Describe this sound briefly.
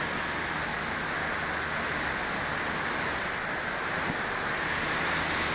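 Steady rush of airflow over the onboard camera of a radio-controlled FPV glider in flight, with a faint steady low hum underneath.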